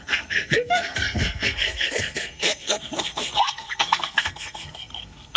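People laughing hard in rapid bursts, which cut off abruptly near the end.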